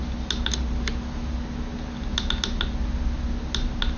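Small plastic control button on a Zhiyun Smooth-Q smartphone gimbal's handle being clicked repeatedly, in quick clusters of two to four short clicks, as the gimbal's modes are switched.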